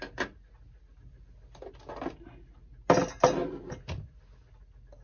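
Small hard objects clinking and tapping on a workbench as a tiny clock pin and parts are handled and set down: a few light taps at the start, then a louder clatter of several strikes about two and a half seconds in.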